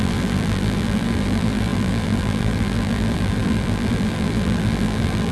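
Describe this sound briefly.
Automatic car wash running over a dually pickup, heard from inside the closed cab: a steady mechanical hum with a few constant tones and an even hiss of water spray.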